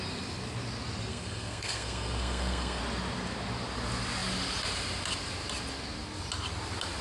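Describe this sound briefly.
Metal spoon clinking and scraping on a ceramic plate during a meal.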